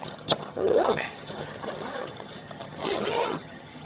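A click, then a camera bag's zipper pulled open in two rasping strokes, about a second in and about three seconds in.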